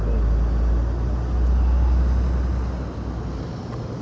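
Low outdoor rumble that swells to its loudest about two seconds in and dies down after about three seconds.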